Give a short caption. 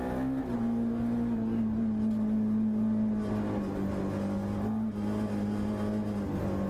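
Renault Clio FA7 rally car's engine running hard, heard from inside the cabin.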